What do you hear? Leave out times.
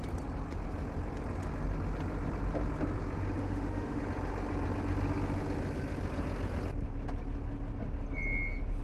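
Mercedes-Benz Unimog truck's diesel engine running steadily.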